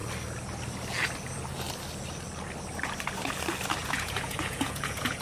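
Small field-canal stream trickling under a steady low hum, with a quick run of small clicks and taps starting about halfway through.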